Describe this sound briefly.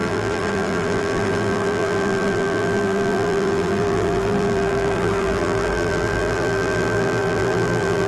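A helicopter's engine and rotors running steadily, heard from inside the cabin: a constant mechanical whine with several held tones over a low, evenly pulsing hum.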